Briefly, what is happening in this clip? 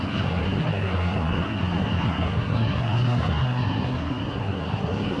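Outdoor evening ambience: a steady high-pitched chorus over a low rumble, with a few faint clicks.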